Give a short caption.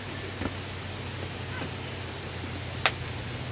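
Footsteps on rock: a few sharp, irregular scuffs and clicks.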